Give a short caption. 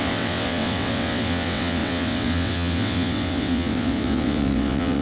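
Boeing 777F freighter's twin GE90 turbofan engines running at taxi power as the jet rolls past.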